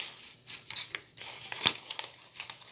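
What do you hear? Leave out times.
Paper dollar bills rustling and crinkling as they are handled and flipped through.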